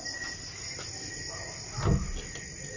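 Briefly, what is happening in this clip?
Crickets chirring steadily throughout.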